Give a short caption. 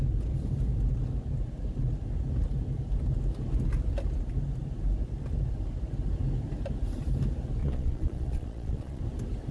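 Steady low rumble of a car driving over an unpaved, rutted dirt road, heard from inside the cabin, with a few faint clicks or rattles.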